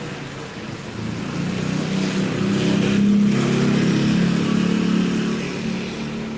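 A motor vehicle passing on the street: its engine grows louder from about a second in, is loudest around three seconds in, and fades away again.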